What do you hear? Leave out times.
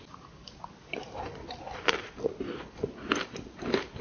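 Biting into and chewing a crunchy chocolate chip cookie.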